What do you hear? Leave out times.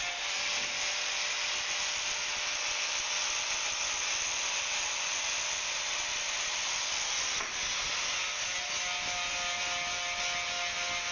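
Electric angle grinder with a sanding disc running continuously against a wooden frame's corner, rounding it over: a steady motor whine under the noise of the disc abrading the wood.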